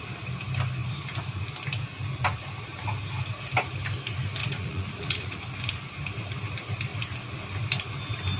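Hot oil crackling with irregular small pops around skewered tofu sempol deep-frying in a small pot, over a steady low hum.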